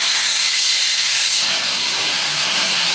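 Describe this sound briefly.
Elcon vertical panel saw cutting an OSB sheet.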